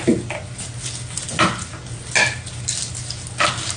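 Curling ribbon being drawn across a scissor blade to curl it: a few faint, brief scraping rustles about a second apart.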